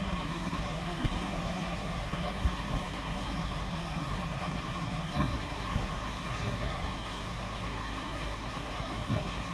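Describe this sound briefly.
The PACCAR PX-8 diesel, an 8.3-litre inline six, of a 2012 Peterbilt 337 dump truck idling steadily while the hydraulic dump box is raised and lowered. Several sharp knocks stand out over the idle.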